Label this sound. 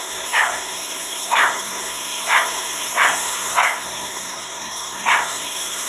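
dog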